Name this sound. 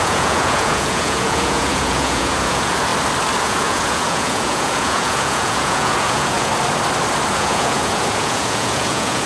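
traffic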